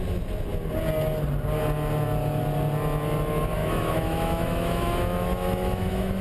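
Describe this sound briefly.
Spec Miata's four-cylinder engine at racing revs, heard from inside the cockpit.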